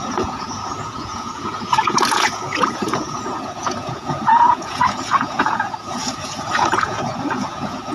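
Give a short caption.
Water splashing and sloshing in a bucket as a hand rummages among leaves and caught fish, in irregular short splashes.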